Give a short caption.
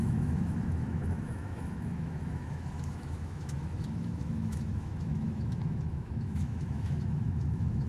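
A moving bus heard from inside: steady engine and road rumble.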